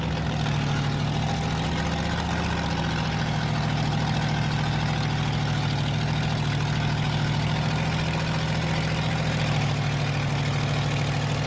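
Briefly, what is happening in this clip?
Mud bog truck engine running steadily at a low, even speed.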